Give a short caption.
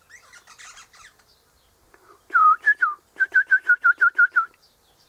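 Eastern rosella calling.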